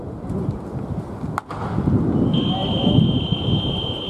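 Murmur of spectators' voices at a ballpark, with one sharp crack of a bat hitting a ball about one and a half seconds in. From about halfway on, a steady high-pitched tone sounds.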